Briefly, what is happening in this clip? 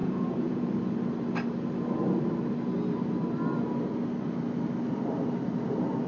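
Backhoe loader's diesel engine running steadily, a low even drone with a constant hum.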